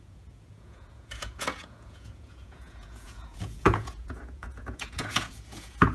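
A Crop-a-Dile hole punch clicking twice as it punches through a paper page, then a run of sharp taps and light knocks from about three and a half seconds in as a stack of paper pages is handled and squared on a cutting mat.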